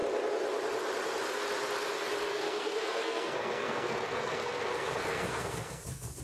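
Lionel O-gauge Santa Fe El Capitan model passenger train running on three-rail track: a steady whirring with a humming tone from the motor and wheels. About five and a half seconds in it drops in level and turns into a rhythmic clicking as the cars roll past.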